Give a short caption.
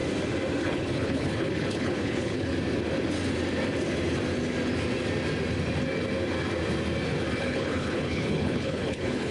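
CSX coal train's hopper cars rolling steadily past at close range: a continuous rumble and clatter of steel wheels on the rails.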